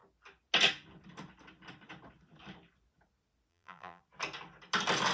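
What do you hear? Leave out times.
Plastic Lego candy-machine mechanism clicking and clacking as it is worked by hand.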